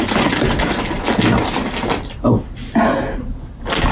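Plastic snack packet crinkling and rustling as it is handled, a quick run of light crackles and clicks for about the first two seconds, then a few brief rustles.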